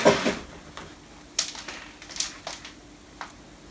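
Handling noise: a brief rustling knock at the start, then a few light, separate clicks as small pieces of twisted copper wire are picked up and handled.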